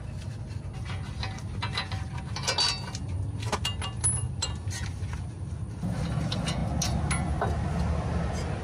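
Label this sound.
hand tools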